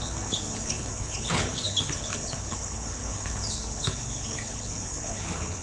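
Live sound of a pickup basketball game on an outdoor court: short sneaker squeaks, players calling out, and two sharp thuds of the ball about one and a half and four seconds in, over a steady high drone of insects.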